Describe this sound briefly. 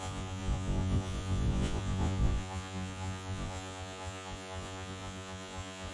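Sawmill engine running steadily at idle.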